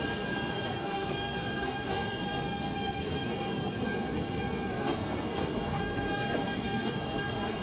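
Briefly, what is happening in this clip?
E926 East-i Shinkansen inspection train moving past at low speed: steady running noise with a constant-pitch electric whine from its traction equipment.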